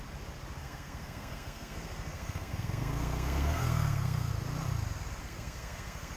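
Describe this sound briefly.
Motorcycle engine running under a heavy rumble of wind on the helmet-mounted microphone as the bike rides slowly.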